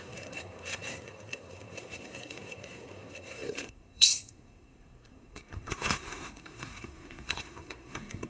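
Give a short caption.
Small clinks and taps of handling around a stainless steel mixing bowl.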